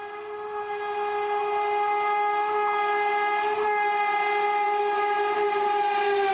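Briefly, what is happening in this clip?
Horn of an Indian Railways WAP-7 electric locomotive sounded in one long continuous blast as the express approaches at speed, growing steadily louder.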